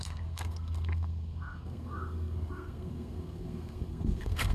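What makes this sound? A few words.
chopsticks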